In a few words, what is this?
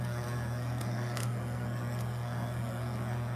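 welding arc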